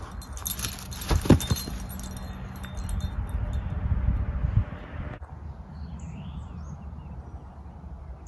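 A dog tugging and shaking a rope toy, with metallic jingling and rustling and one sharper knock about one and a half seconds in. It cuts off abruptly about five seconds in, leaving quiet outdoor ambience with a few faint bird chirps.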